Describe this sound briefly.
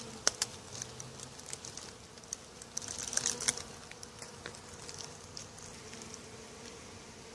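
Honeybee swarm buzzing as a steady low hum with an overtone above it. A few brief hissy noises cut across it.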